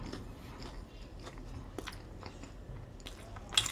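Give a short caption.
Close-miked chewing and biting of pizza: irregular crunches from the baked crust and chewing noises.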